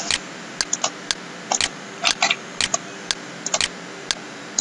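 A steady ticking of sharp clicks, about two a second, evenly spaced, with a few extra clicks falling in between.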